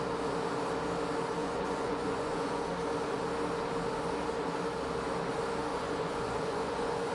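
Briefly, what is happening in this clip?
Steady hum of an electric motor in an airbrush spray-booth setup: one strong, even tone over a low throb that pulses regularly.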